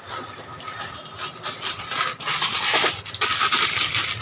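Clear plastic jewellery packets crinkling and rustling as they are handled, busier and louder from about halfway through.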